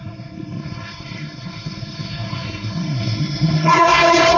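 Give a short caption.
CC 201 diesel-electric locomotive approaching, its engine rumble growing louder.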